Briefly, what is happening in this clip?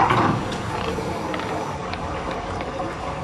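Water running into a stainless steel kitchen sink and draining through the newly installed drain and trap during a leak test.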